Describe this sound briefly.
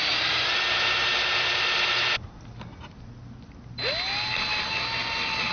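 Cordless drill running in two bursts as it bores into a small wooden brace strip.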